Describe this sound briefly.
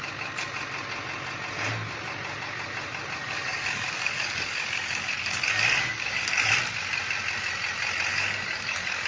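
Ford F-250 pickup's engine running at low speed as the truck crawls past towing a fifth-wheel travel trailer, with its tyres crunching over rocks and gravel.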